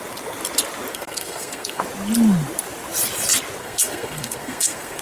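Scattered short smacks and clicks of people eating grilled fish with their fingers, with a short hummed "mmm" that rises and falls about two seconds in, over a steady background hiss.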